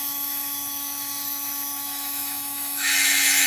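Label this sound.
tool grinder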